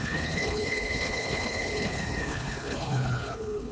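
3D-printed dual-stator axial flux brushless DC motor whining as it runs: the pitch rises to a steady high whine about a second in, then falls from about halfway as the motor slows down.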